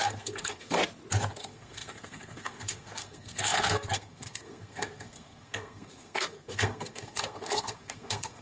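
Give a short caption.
Irregular clicks, taps and knocks of a screwdriver and pliers working on a wall fan's metal motor housing and plastic parts as the motor is taken apart, with a few louder knocks.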